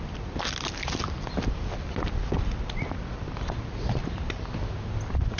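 Footsteps of people walking, with irregular clicks and knocks and a brief rustling crunch about half a second in.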